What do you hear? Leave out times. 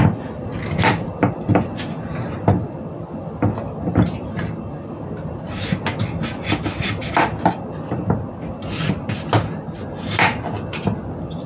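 Kitchen knife slicing through raw pumpkin and knocking on a wooden cutting board.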